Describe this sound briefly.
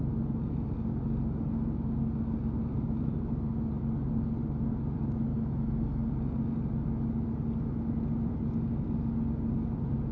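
Case IH STX 375 four-wheel-drive tractor's diesel engine running steadily under load while pulling a tillage disc, a constant low hum that neither rises nor falls.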